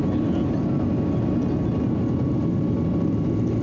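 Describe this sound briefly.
Steady jet engine and airflow noise inside the cabin of a Boeing 737 airliner climbing after takeoff.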